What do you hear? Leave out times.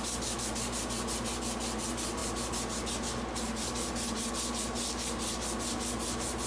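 Sandpaper worked back and forth by hand along a knife handle clamped in a vise, in fast, even strokes.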